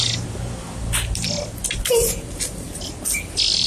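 A young jongkangan bird calling faintly as it is hand-fed, with short, high chirps and a buzzy call that starts near the end. There is a light tap about halfway.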